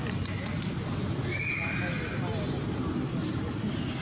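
Short, high-pitched animal calls over a steady low outdoor rumble, the clearest a held squeal-like call about one and a half seconds in.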